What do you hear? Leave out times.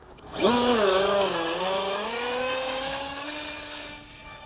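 RC Dragonfly model plane's motor and propeller throttling up for a take-off run on snow.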